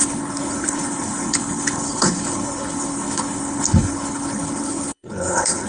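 Scattered sharp metallic clicks and taps, with one duller knock about four seconds in, as the fittings of a fuel return line are worked by hand onto the injectors of a Volvo Penta D2-55 marine diesel, over a steady low hum.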